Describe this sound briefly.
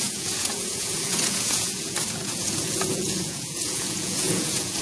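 Rustling of tall grass and brush and soft footsteps as several people walk through the vegetation, over a steady high hiss.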